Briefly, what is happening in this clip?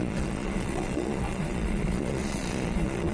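Moving train heard from on board: the wheels rumble steadily on the rails, with irregular knocks and clacks.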